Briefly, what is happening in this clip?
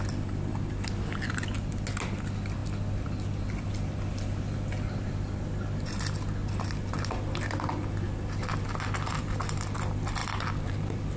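A dog crunching and chewing dry kibble, a long run of sharp, irregular crunches, over a steady low hum.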